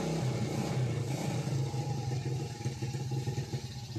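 Small underbone motorcycle's engine running steadily just after starting, with slight rises and falls in engine speed.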